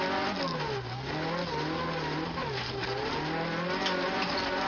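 Toyota Corolla rallycross car's engine heard from inside the cabin, revs dipping and rising several times as it is driven hard on a loose dirt track, over a steady hiss of tyres on dirt.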